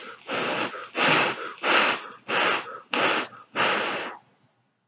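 A person taking a quick series of short, breathy puffs on a vape mod fitted with a dripping atomizer (RDA), about seven puffs in a row that stop near the end.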